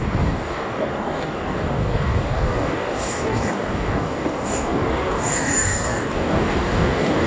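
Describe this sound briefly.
Surf breaking and washing over rocks, with wind buffeting the microphone: a loud, steady rush of noise. Several brief high-pitched buzzes cut through it at intervals.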